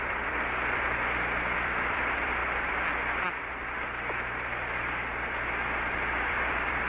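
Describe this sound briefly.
Steady hiss of an open radio voice channel, the Apollo 11 air-to-ground link between transmissions, with a few sharp clicks.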